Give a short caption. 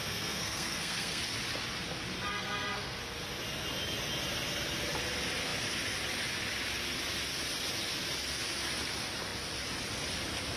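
Street traffic on a flooded road: a steady rush of engine, tyre and water noise, with vehicle horns honking briefly a few times.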